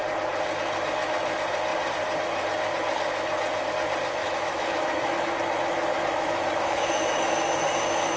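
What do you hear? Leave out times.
Mini lathe running steadily while a boring bar cuts inside the bore of a cast iron cylinder sleeve.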